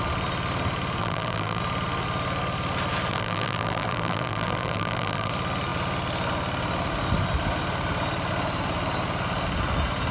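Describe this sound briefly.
Small chickpea threshing machine running steadily as dry chickpea plants are fed in by hand, with a few sharp knocks.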